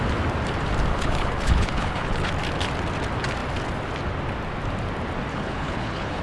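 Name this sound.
ambient noise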